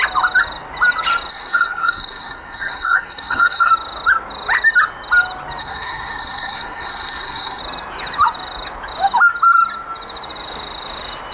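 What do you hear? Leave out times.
Birds calling outdoors: a busy run of short chirps and whistles that rise and fall, over a steady thin high tone.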